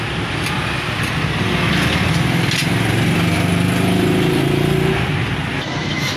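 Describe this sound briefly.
Spoked motorcycle wheel being trued on a stand: steady metal rubbing and scraping as the spoke nipples are worked and the rim passes the gauge bar, with a rapid run of fine clicks in the later part.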